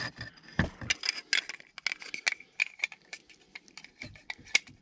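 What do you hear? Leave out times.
Crinkling and rustling, like someone moving against foil-jacketed flex duct and attic insulation.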